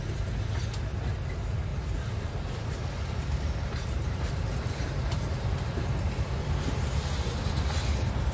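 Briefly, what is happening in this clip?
Two GE BB36-7 diesel-electric locomotives rolling up with empty freight wagons and passing close.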